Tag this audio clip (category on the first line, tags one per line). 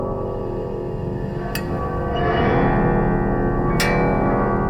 Soundscapes > Other
dischordant
storm
strings
swells
wind